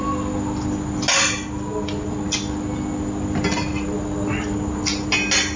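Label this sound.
cutlery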